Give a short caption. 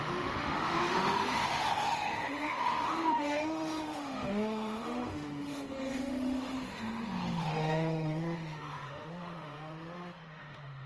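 Cars driven hard on a mountain road.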